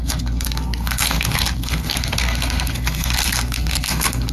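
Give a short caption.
Clear plastic bag of cardboard game discs crinkling as it is handled: a dense, irregular run of crackles.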